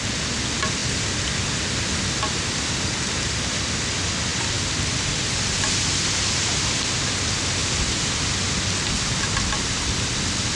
walking through half abandoned aream collecting Ivan Chai for tea, suddenly sky darkens....
Vidzeme, Latvija